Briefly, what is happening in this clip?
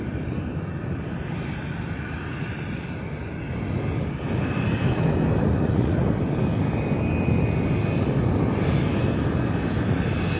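Engine and propeller of a de Havilland Canada DHC-3 Otter floatplane running steadily as it comes in low and lands on the water.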